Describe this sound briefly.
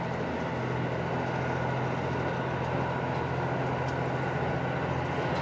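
Cabin running sound of a JR Central KiHa 85-series diesel railcar, car KiHa 84-302: a steady low hum from its underfloor diesel engines under wheel-on-rail rumble.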